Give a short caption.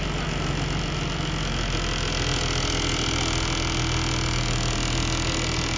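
Bumboat's diesel engine running steadily under way, a low even drone with a steady hiss of water over it.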